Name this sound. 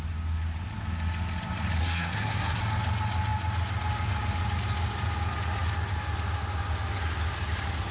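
train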